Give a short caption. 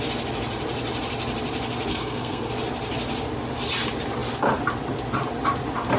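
Seasoning shakers being shaken and handled.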